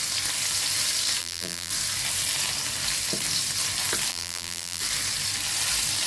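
Sliced garlic sizzling steadily in hot cooking oil in a wok, stirred with a wooden spatula that knocks lightly against the pan a few times.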